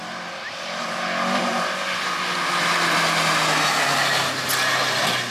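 Historic rally car's engine running hard as the car approaches, getting louder for about four seconds while its pitch slowly falls. A few sharp cracks come in the last second and a half.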